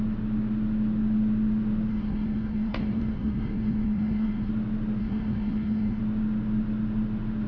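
Electric fan running with a steady hum and a strong low drone. A single light click about two and a half seconds in. The sound cuts out briefly near the end.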